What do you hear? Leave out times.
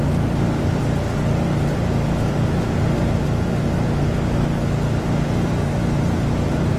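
Stick-welding arc crackling steadily as the electrode burns along a steel plate, over the steady drone of an engine running nearby.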